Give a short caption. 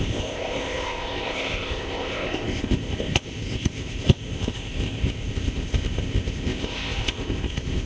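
Freight train of covered hopper cars rolling past with a steady rumble and occasional sharp wheel clicks over the rail joints.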